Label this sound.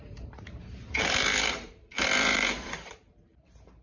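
impact wrench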